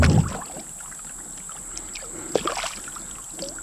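Small splashes and water sloshing as a spotted bass is held in the water beside a kayak and released, in a few short irregular bursts, the loudest about two and a half seconds in.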